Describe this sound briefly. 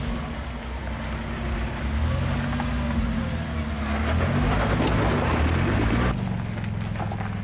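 Jeep CJ engine working over rocks at low speed, its pitch rising and falling with the throttle and growing louder as it passes close, with tyre and gravel crunch.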